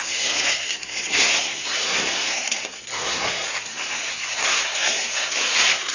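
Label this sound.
plastic bag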